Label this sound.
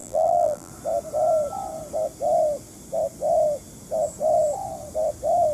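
dove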